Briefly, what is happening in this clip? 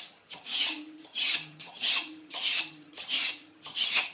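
Sandpaper hand-sanding a steel knife blade forged from a railroad spike.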